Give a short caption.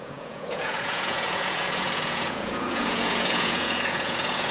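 Bench-mounted jigsaw with a long wooden overarm, its blade running rapidly up and down as it cuts a pattern through a wooden board: a fast, steady chatter.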